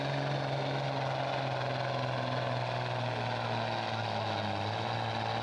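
John Deere diesel tractor engine running hard under full load on a pull, its exhaust note steady and then sagging slightly in pitch about four seconds in as it lugs down.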